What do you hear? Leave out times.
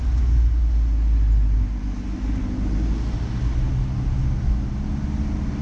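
Car engine and road rumble heard from inside the cabin while driving through city traffic, the engine note shifting up and down with speed.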